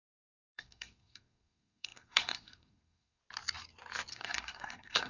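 Folded paper toy-instruction leaflet from a Kinder Joy egg crinkling as it is unfolded by hand: a few light crackles about half a second in, one sharp crackle near halfway, then a longer run of crinkling with a sharp crackle near the end.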